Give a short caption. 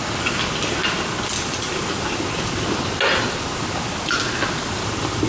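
Close-up mukbang eating sounds: a chicken wing eaten by hand, with quiet wet chewing and mouth smacks broken by scattered sharp clicks.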